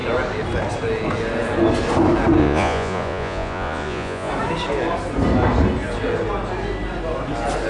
Londres, Royaume-Uni - Prêt à manger
Inside a restaurant, Zoom H6